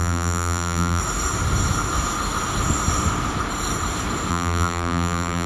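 Alstom Coradia Continental class 1440 electric multiple unit approaching on a curve: the rumble of its wheels on the track with a steady high whine, growing a little louder as it nears.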